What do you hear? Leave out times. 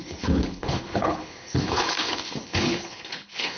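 Crumpled brown packing paper rustling and crinkling as hands pull it out of a cardboard LP mailer box, with the cardboard flaps knocking and scraping.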